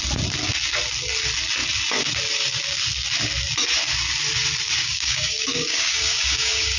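Garlic fried rice (sinangag) sizzling in a metal wok while a metal spatula stirs and tosses it, with repeated short scrapes and knocks of the spatula against the pan.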